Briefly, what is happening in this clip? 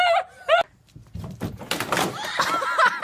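High-pitched laughing and shrieking in several bursts.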